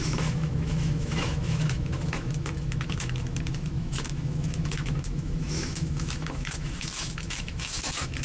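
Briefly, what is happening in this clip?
Cardboard shipping box being handled and torn open: a run of sharp crinkles, taps and scrapes.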